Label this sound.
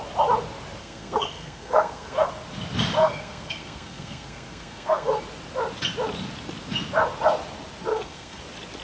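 animal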